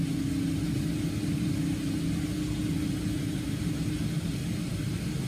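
Boeing 777-200 jet engines heard from inside the cabin as the airliner taxis: a steady low rumble and hum with a steady drone tone that fades a little near the end.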